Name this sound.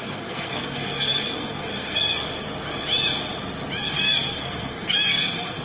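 animal call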